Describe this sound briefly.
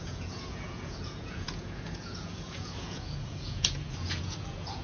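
Bicycle handlebar tape being handled: light rustling and small ticks as the tape end is stretched and pressed down.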